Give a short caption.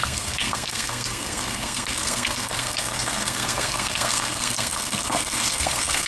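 Flour-coated chicken wings frying in hot oil in a stainless steel pot.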